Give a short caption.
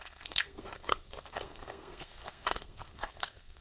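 Close-miked biting and chewing of cheese pizza crust: a dense run of crisp crunches and sharp mouth clicks.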